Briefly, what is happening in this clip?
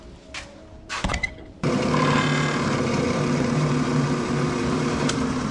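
A few knocks.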